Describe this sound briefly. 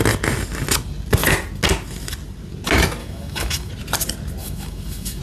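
A paper instruction card and a small sheet of strap protection stickers handled by hand.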